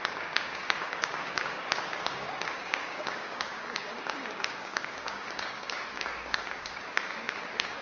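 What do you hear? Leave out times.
Audience applauding steadily for the whole stretch, with one nearby pair of hands clapping louder and fairly evenly above the rest.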